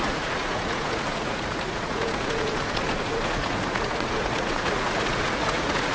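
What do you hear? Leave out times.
Steady rain falling on surfaces, a continuous hiss with many separate drop ticks, with no thunder.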